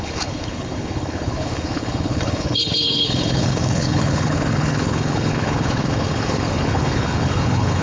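A motorcycle engine running, growing louder from about two and a half seconds in as it comes closer. A short horn toot sounds just before it swells.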